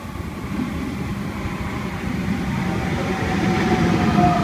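Sydney Trains Millennium double-deck electric train arriving at the platform, its rumble growing louder as it draws in. Over the rumble runs an electric whine of several tones, falling slowly in pitch as the train slows.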